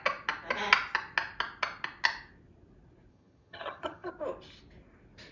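A parrot making a quick run of short, clinking click-like calls, about four a second, stopping for a moment and starting again about three and a half seconds in.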